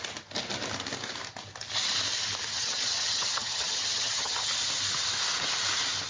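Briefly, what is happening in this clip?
Granulated sugar pouring in a steady stream from a plastic bag into a pot of water and whole spices, a continuous hiss.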